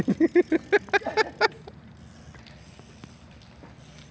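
Excited laughter in a quick run of short bursts for about the first second and a half, then a low steady hum with a few faint ticks.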